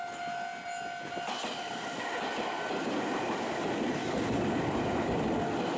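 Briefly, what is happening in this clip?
Japanese level-crossing warning bell ringing in a steady, evenly pulsing two-tone clang.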